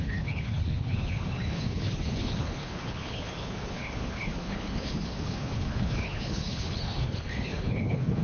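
Heavy rain falling on trees, a steady wash of noise with a low, uneven rumble underneath. Birds chirp in short rising and falling calls again and again over the rain.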